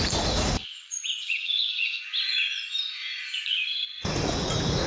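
A busy chorus of short, high chirping calls from small wild creatures, sounding thin and filtered, from about a second in until about four seconds in, with faint outdoor ambience before and after.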